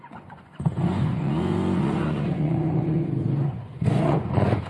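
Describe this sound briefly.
Adventure motorcycle engine coming closer down a dirt trail.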